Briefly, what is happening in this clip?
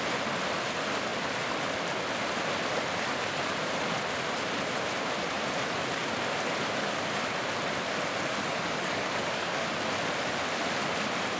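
Swift stream running high after rain, rushing over granite boulders in a steady, loud white-water roar without a break.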